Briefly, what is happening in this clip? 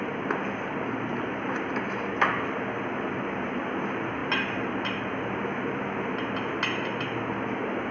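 Small plastic bowls clinking and tapping against a stainless steel plate, about half a dozen light knocks spread apart, over a steady hiss.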